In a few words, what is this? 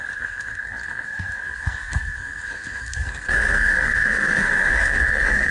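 frogs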